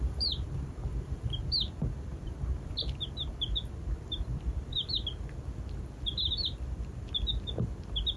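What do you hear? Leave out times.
Baby chicks peeping faintly.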